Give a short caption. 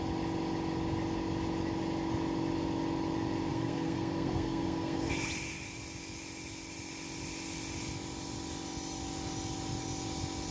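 High-speed dental air-turbine handpiece with water spray cutting an upper front tooth, preparing it for a porcelain crown. It runs in long stretches with short drops and restarts, over a steady hum.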